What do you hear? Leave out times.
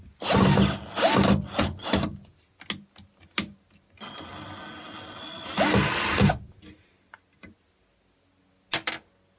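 Cordless drill: after a few light clicks.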